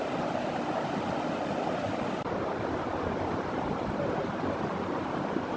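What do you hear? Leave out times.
Shallow rocky river rushing over rapids and stones: a steady rush of water.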